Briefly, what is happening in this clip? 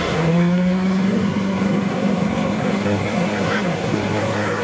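Towboat's engine powering up to pull a water-skier out of the water.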